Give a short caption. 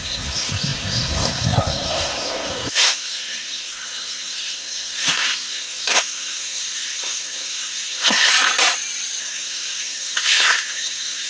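A shovel and hand tool scraping through dry soil and sand on a plastic tarp.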